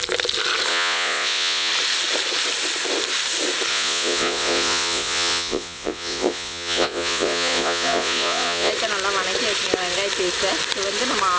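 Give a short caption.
Ground masala paste dropped into hot oil in a metal wok, sizzling hard as it fries, with a spoon stirring and scraping against the pan.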